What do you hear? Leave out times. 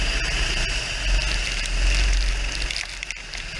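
Onboard audio from a kart racing on a wet track: its engine running hard under heavy wind buffeting on the microphone, with water spray crackling against the camera.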